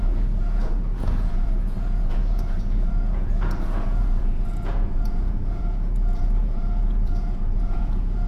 I noticed a room in the Arts Center where many different mediums were being accomplished- from paint, to computer work, to photography printing and readers flipping pages- so I recorded the individuals tasks from the middle of the room and resulted with an interesting collaboration of working sounds.
Allentown, PA, USA, 9 December, 12:26